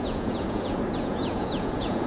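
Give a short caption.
A freight train hauled by a 2ES10 "Granit" electric locomotive approaching, its rumble growing steadily louder.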